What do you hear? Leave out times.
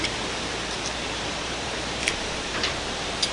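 Utility knife trimming excess window-screen mesh along the frame, heard as about ten sharp little clicks at irregular intervals as the blade cuts through the mesh.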